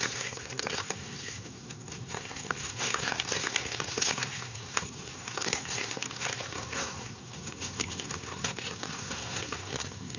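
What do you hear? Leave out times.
Hands squishing and crumbling wet mud in a basin of muddy water: irregular wet squelches, sloshing and splashing as clumps are squeezed and dropped back into the water.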